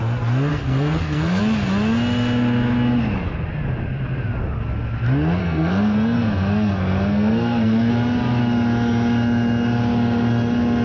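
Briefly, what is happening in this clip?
Snowmobile engine, the Ski-Doo Summit's turbocharged two-stroke 850, under hard throttle.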